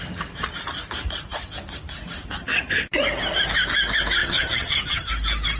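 A rapid, even rasping tick of about five strokes a second. About two and a half seconds in, people break into loud laughter over it.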